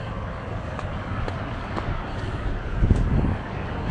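Wind buffeting the microphone: a low, uneven rumble with a stronger gust about three seconds in.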